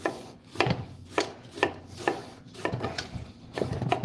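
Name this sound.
knife chopping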